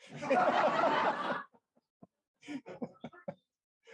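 A group of people laughing: a loud burst for about a second and a half, then scattered chuckles.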